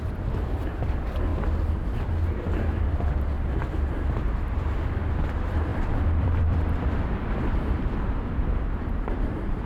Ascolto il tuo cuore, città. I listen to your heart, city. Several Chapters **SCROLL DOWN FOR ALL RECORDINGS - “La flanerie aux temps du COVID19, un an après”: Soundwalk
“La flanerie aux temps du COVID19, un an après”: Soundwalk
Chapter CLXI of Ascolto il tuo cuore, città. I listen to your heart, city
Wednesday, March 10th, 2021. Same path as 10 March 2020, first recording for Chapter I: “walking in the movida district of San Salvario, Turin the first night of closure by law at 6 p.m.of all the public places due to the epidemic of COVID19.”
Start at 8:58 p.m., end at h. 9:29 p.m. duration of recording 31'31''
The entire path is associated with a synchronized GPS track recorded in the (kml, gpx, kmz) files downloadable here:
Piemonte, Italia, 10 March 2021